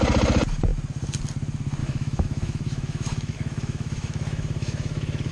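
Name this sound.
dirt bike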